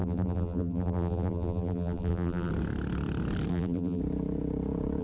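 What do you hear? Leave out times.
Off-road vehicle's engine running steadily under way, heard close from the machine itself, with its pitch shifting a little now and then. Wind and rushing noise over it come and go in louder stretches.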